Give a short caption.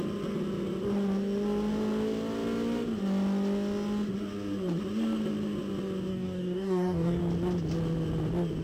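Datsun 510 race car's engine heard from inside the cockpit.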